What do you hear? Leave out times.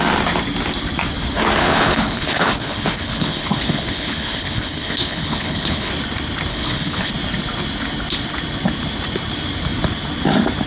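Thin stream of tap water trickling faintly into a kitchen sink as a Ragdoll cat laps from it, with scattered small ticks and a few brief louder rustles.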